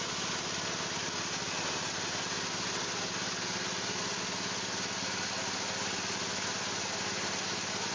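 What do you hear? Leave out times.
A 6.5 hp single-cylinder four-stroke engine on a homemade chainsaw mill running steadily at a constant speed.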